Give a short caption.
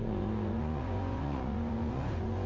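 Honda Talon side-by-side's 999 cc parallel-twin engine running loud under way, mostly at a steady pitch.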